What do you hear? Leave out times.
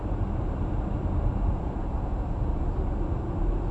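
Steady road and engine noise heard from inside a moving car, picked up by a dashcam.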